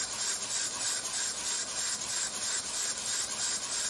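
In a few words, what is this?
air engine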